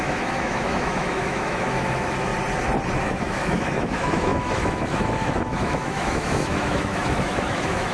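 Steady rumble of a boat engine mixed with wind on the microphone and rushing water.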